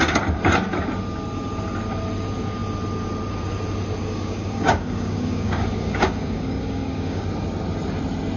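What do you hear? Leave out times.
Heavy construction machinery diesel engines running steadily.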